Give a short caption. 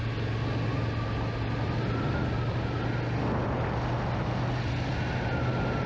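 BMW GS motorcycle engine running steadily at road speed under wind rush.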